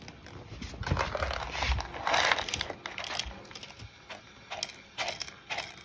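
Dry cat kibble rustling and rattling as it is poured into a bowl, about one to three seconds in, followed by a few scattered light clicks.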